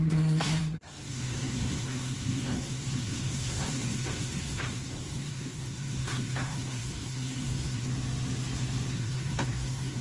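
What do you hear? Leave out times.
Steak and noodles sizzling on a steel hibachi teppanyaki griddle, a steady hiss, with the chef's metal spatula now and then clicking and tapping on the plate.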